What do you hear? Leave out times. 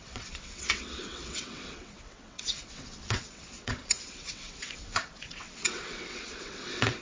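Knitting needles clicking and tapping together at an irregular pace as stitches are worked by hand, with a faint rustle of yarn between the clicks.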